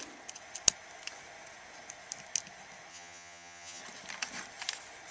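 Scattered light clicks and taps of small metal parts being handled as a carburetor cover and its screw are fitted by hand, with one sharper click about a second in and a small cluster of clicks near the end.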